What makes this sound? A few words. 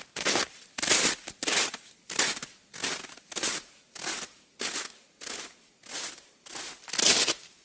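footsteps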